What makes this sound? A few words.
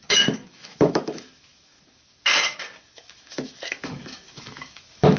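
hammer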